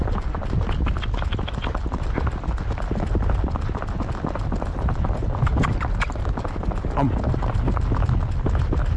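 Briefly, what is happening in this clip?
Hooves of a paso horse beating rapidly and evenly on asphalt in its paso gait, over a steady low rumble.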